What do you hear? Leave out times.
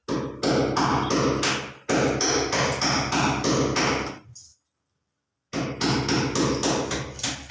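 Petai (stink bean) pods being split open and shelled.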